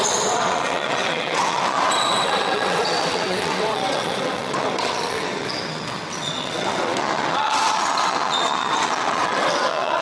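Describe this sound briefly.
Handball game in an echoing indoor hall: sharp smacks of the rubber ball off gloved hands and the wall, short high squeaks of sneakers on the court floor, and indistinct voices of the players.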